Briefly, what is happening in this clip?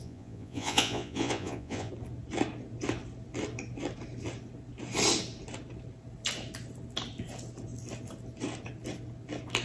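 A person chewing and crunching raw leafy greens and papaya salad close to the microphone.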